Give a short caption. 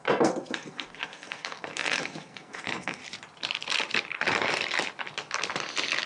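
Plastic vacuum-seal bag being opened and handled.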